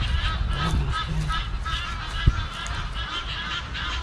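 A flock of birds calling over and over in a dense chorus of short cries, over a low wind rumble on the microphone. One sharp knock comes about two and a half seconds in.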